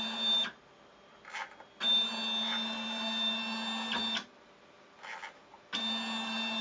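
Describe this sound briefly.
Stepper motor driving a DIY 3D printer's belt-driven Y-axis table back and forth along linear rails.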